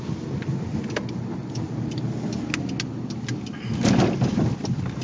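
Low, steady rumble inside a car, with scattered light clicks and a brief louder rush about three and a half seconds in.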